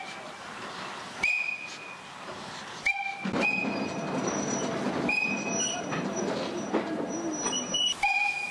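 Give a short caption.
Italian-built Mallet steam locomotive's whistle giving a string of short, sharp blasts, some in quick pairs, over a steady hiss of steam.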